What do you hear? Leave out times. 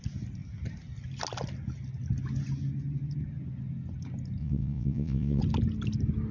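Shallow water splashing and dripping in a few short, sharp splashes as a small striped bass is handled at the water's edge, over a steady low hum.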